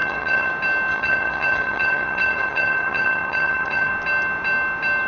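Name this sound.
crossing bell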